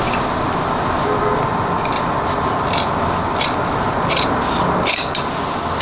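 Tailor's shears snipping, a series of separate sharp cuts at irregular intervals, trimming the canvas and padding around a coat's armhole.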